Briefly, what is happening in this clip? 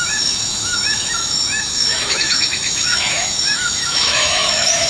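Small songbirds chirping and calling.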